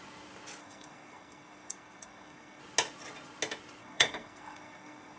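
Kitchen tongs clicking and tapping against a stainless steel saucepan and a wire mesh strainer while lifting boiled Spam slices out of the water: a handful of sharp clicks spread over a few seconds, the loudest about three and four seconds in.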